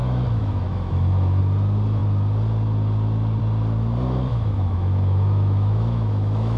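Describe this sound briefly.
Polaris Sportsman 700 ATV engine running under way at a steady pitch.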